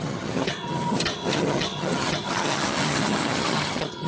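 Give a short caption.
Wind and sea noise rushing past the sailboat.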